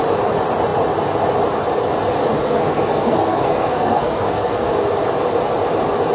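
Transilien commuter train running at speed, heard from inside a passenger car: a steady rumble of wheels on rail, with a faint steady hum underneath.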